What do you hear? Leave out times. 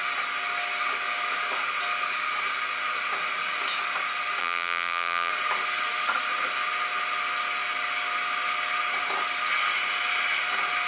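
Nutool ash vacuum cleaner's 500 W motor switching on, spinning up quickly and running at a steady high whine as its hose nozzle sucks ash from a wood stove's firebox.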